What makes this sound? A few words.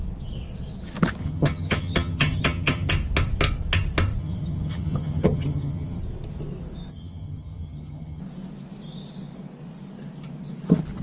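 hammer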